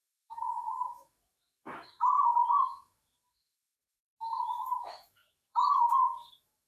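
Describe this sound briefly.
Zebra dove (perkutut) singing.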